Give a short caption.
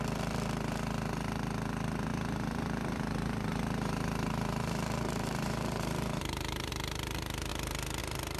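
Toro Power Max 828 two-stage snowblower running steadily under load as it clears heavy, wet snow, its engine and auger churning together.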